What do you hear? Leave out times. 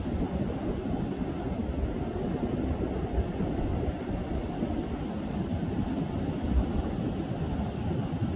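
Pacific Ocean surf breaking on a sandy beach: a steady, deep rumble of waves without pause.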